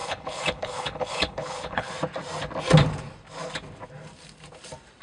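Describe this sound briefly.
A Bark River Wilderness Explorer knife in CPM Cru-Wear steel sawing back and forth through rope under a weighted cutting rig, a quick run of rasping strokes.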